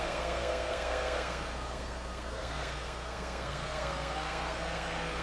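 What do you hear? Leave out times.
A motor runs steadily, its drone made of several tones that slowly dip and rise in pitch a couple of times, over a constant low hum.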